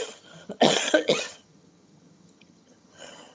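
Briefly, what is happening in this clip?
A person coughing hard in three fits, each of two or three coughs.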